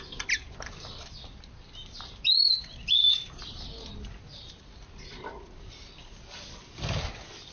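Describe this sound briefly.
Budgerigars chirping.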